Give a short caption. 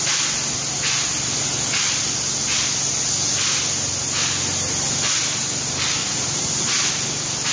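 Spray gun applying Permaseal roof coating, a steady high hiss of spraying that runs without a break.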